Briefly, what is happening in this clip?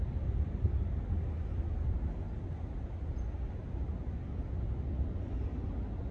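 Steady low rumble of outdoor background noise, with no distinct events.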